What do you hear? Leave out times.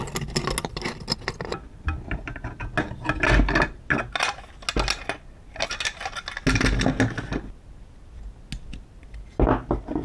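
Small brass and iron parts of an antique postage scale handled and worked apart by hand: irregular metallic clinks, clicks and rattles.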